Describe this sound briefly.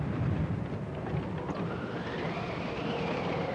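Film soundtrack effects: a steady low rumble like wind.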